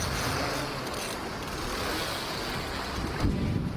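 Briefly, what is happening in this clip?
Wind buffeting the microphone over the steady rush of a fast-flowing river.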